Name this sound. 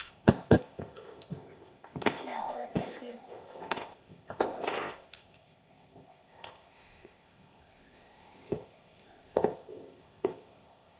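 handling noise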